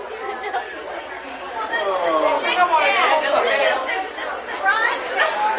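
Several people at a dinner table talking over one another in overlapping chatter, growing louder about one and a half seconds in.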